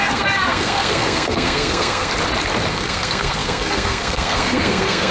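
Wind and water noise aboard a Venetian rowing boat under oars, with voices calling in the first second and again faintly near the end, and a single sharp knock about one and a half seconds in.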